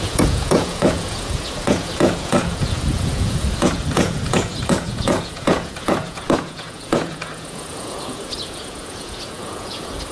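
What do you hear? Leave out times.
Hammer driving nails into a wooden log crossbeam to fasten a metal strap.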